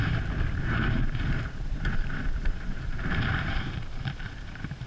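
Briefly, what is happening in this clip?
Handling noises aboard a plastic sit-on-top kayak: irregular rustles, knocks and bumps of hands and gear against the hull and deck.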